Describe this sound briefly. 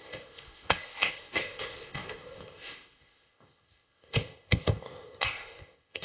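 Irregular clicks, taps and knocks of a toilet seat and its mounting brackets being handled, lined up and tightened on a wall-hung toilet.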